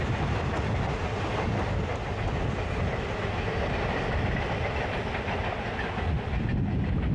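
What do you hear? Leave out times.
A passenger train of blue coaches passing.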